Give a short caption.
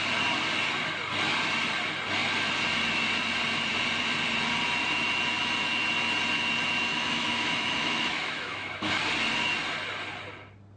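Electric food processor motor running at a steady pitch, mixing a thin cake batter of eggs, sugar, melted butter and milk.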